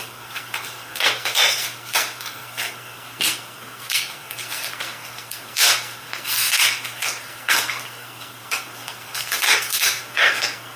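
Scissors snipping through a hard plastic blister pack, and the plastic cracking as it is pulled open: a run of sharp, irregular snaps and clicks.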